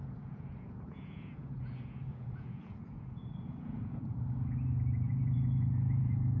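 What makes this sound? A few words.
engine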